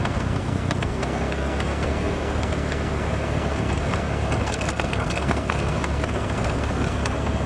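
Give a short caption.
A road vehicle's engine running steadily with tyre and road noise while driving.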